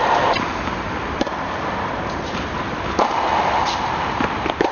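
Tennis ball struck by rackets during a rally: a sharp pop about every one and a half to two seconds, three in all, over a steady background hum.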